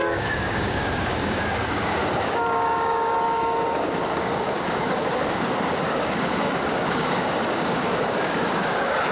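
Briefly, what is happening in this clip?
GE P42DC locomotive's multi-chime air horn giving a horn show: a few short blasts.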